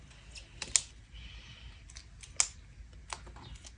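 Sharp plastic clicks and taps from clear photopolymer stamps, their hinged plastic case and acrylic stamping blocks being handled on a desk; the loudest about a second in and another a little past halfway.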